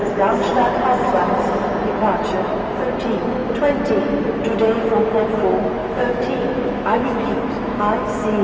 A train is arriving. But not very many people are leaving the train. An anouncement just stops without telling when the train to Neuwied is leaving, kind of significant for the situation. Perhaps there is no 'Abfahrt'... Later the sound for the anouncement is repeted twice, to reassure the listeners? The microphone walks back to the platform that connects all platforms. It is a little bit more busy. A lot of anouncements for other trains are made. There are a lot of suitcases, but different from the days before Corona you can count them. Another train is arriving. Some people are leaving, again a lot of trolleys. Some passengers are arguing. An anouncement anounces a train to Darmstadt, on the other track a train to Berlin is anounced by text, but the text vanishes and the train to Berlin on track 12 becomes the train to Darmstadt formerly on track 13. Nearly nobody is boarding. At least the train from Wächtersback is arriving.